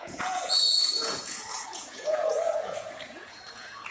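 Game sounds in a large, echoing gym during a youth basketball game: spectators talking and shouting, a ball bouncing on the hardwood court, and a loud, high, sharp squeak about a second in.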